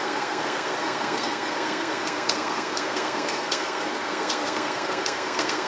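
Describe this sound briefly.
Steady, even room noise like a ventilation fan or air-conditioning unit.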